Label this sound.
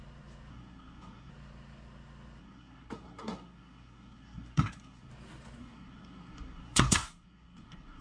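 nail gun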